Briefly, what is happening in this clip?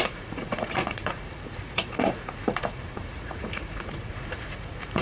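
A gloved hand squeezing and crumbling dried, chalky powder shapes into crumbs: irregular dry crunches and crackles.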